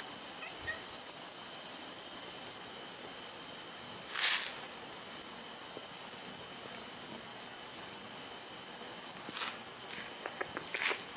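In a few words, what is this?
insects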